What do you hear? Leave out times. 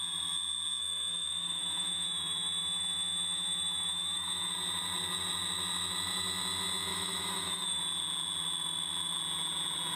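Homebuilt drone's motors and propellers whining steadily in flight, heard close up from the camera on board.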